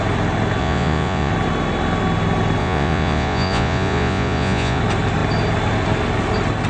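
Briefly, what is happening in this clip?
Petrol engine of a 7.25-inch gauge miniature locomotive, a model of a Victorian Railways T Class diesel, running steadily as it hauls the train, heard from the car right behind it. There is a steady low hum with the noise of the wheels on the track and a few light clicks.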